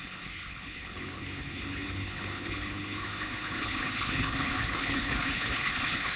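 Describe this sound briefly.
Single-cylinder four-stroke engine of a 1980 Honda CB 250 RS motorcycle accelerating and easing off on a winding road. Its note climbs in steps and drops back at the gear changes, under heavy wind rush on the helmet or bike-mounted microphone.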